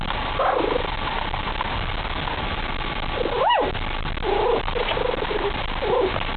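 Young puppies, about four weeks old, squeaking and whimpering: a few short squeaks, and one high squeal that rises and falls about three and a half seconds in, the loudest sound here.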